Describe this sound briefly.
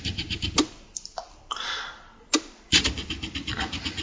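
Close handling noise at the camera.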